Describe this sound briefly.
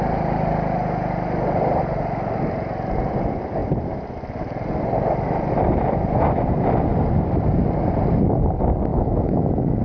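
Underbone moped riding along, its small engine humming under heavy wind buffeting on the microphone.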